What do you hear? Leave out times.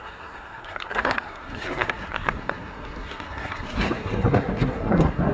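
Noise of riding along: steady wind and rolling rumble on the camera's microphone.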